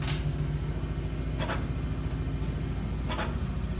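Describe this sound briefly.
Automated rotary knife machine running with a steady low hum.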